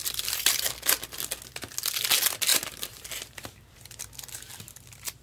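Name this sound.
card pack wrapper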